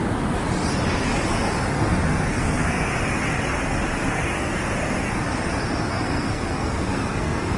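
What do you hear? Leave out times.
River in flood, swollen with brown runoff after heavy rain, rushing through rapids: a steady roar of whitewater.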